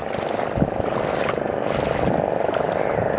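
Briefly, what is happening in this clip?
Small fishing boat's motor running steadily with a buzzing drone, with a few short knocks.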